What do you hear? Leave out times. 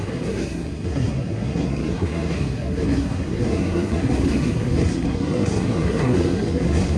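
Empty wind-turbine flatcars of a freight train rolling past at speed: a steady wheel-on-rail rumble with clickety-clack and occasional sharp knocks, and a faint high wheel squeal.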